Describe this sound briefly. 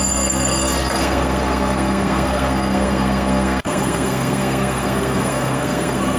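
A 1993 Sanden 851 six-colour web offset printing press running, a steady mechanical drone with a few constant whining tones.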